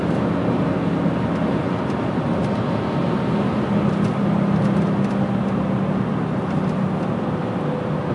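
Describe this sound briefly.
BMW E92 M3's V8, fitted with a Fabspeed resonated X-pipe, high-flow catalytic converters and an Agency Power exhaust, droning steadily at highway cruise, heard from inside the closed cabin.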